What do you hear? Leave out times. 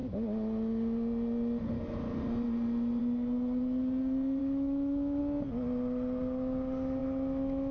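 Kawasaki ZX-6R inline-four engine pulling under throttle, its pitch climbing steadily.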